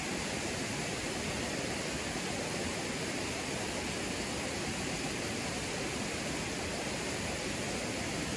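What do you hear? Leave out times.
Steady rushing of white water over river rapids.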